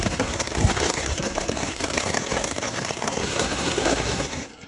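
Heavy rain pattering on a clear plastic umbrella overhead: a dense, crackling hiss of countless drop impacts. Near the end it drops away sharply to a faint steady hum.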